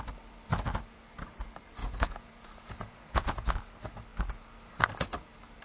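Typing on a computer keyboard: a string of irregular keystrokes, some in quick runs and some single, with short pauses between them.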